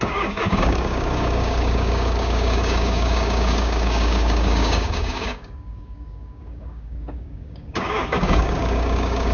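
VW Tiguan's 2.0 TDI CFFB four-cylinder diesel running, heard close up in the open engine bay. It drops away for about two seconds past the middle, then comes back.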